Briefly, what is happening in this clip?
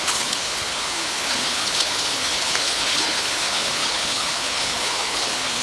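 Kittens eating dry cat kibble: a few short sharp clicks of crunching over a steady outdoor background hiss that grows slightly louder.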